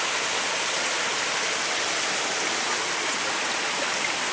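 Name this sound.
stream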